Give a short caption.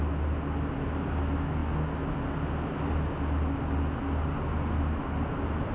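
Steady low drone of the Enterprise train's diesel engine idling at the platform, over a constant hiss of station noise.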